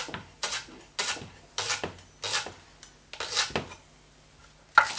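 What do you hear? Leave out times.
Kitchen knife chopping soup greens (carrots and leek) on a wooden cutting board. Each cut ends in a sharp knock of the blade on the board.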